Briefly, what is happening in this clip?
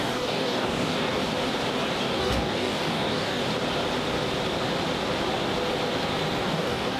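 Car spinning a chassis dyno's rollers in a coast down.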